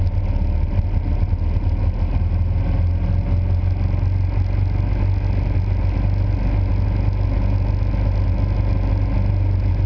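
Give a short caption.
Motorcycles riding in a group at steady cruising speed, their engines a steady low rumble.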